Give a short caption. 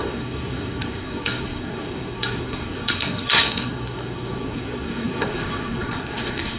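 Light metallic clicks and taps of a road bike caliper brake being handled and fitted to the carbon fork crown.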